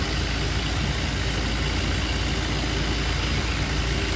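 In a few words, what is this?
boat engine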